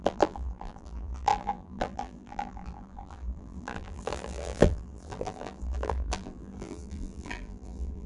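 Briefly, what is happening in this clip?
Hard plastic housing of a drip coffee maker being handled and fitted back together: scattered clicks and knocks.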